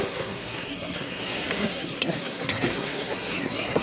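Clothes being handled and rummaged through: a steady rustling and shuffling of denim and other garments, with small scattered clicks such as metal buttons and buckles knocking.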